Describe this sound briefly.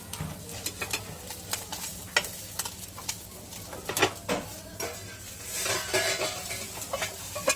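Small fish dry-frying in a nonstick pan without oil, sizzling steadily, while a metal spatula scrapes and taps the pan as the fish are turned.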